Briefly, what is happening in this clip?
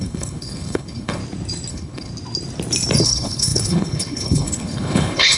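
A puppy and a cat wrestling on carpet: soft scuffling and bumps of paws and bodies.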